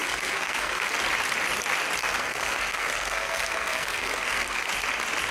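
Theatre audience and cast applauding, a dense, steady clapping during the curtain-call bows.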